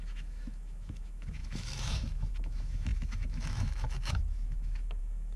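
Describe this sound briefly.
Paper lid of an instant cup-noodle bowl being peeled back and lifted off.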